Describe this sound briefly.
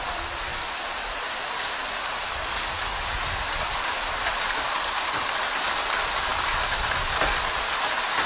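Hail pelting the street and rooftops, a dense steady hiss of countless small ice pellets ticking on pavement and metal, growing louder.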